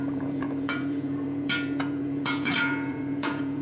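Wooden spatula knocking against a steel colander as parboiled potato fingers are scraped out into a bowl: about five sharp knocks, each with a brief metallic ring, over a steady low hum.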